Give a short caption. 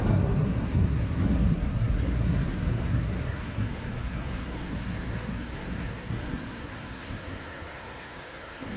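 Thunderstorm: heavy rain falling steadily.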